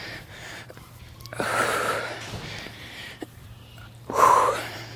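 A woman breathing hard while doing step-ups onto a box: two long breaths, the second louder.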